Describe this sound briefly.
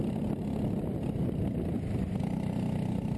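Racing kart engine running hard at race speed, heard from on board the kart: loud and continuous, its pitch shifting a little as the driver works through the corners.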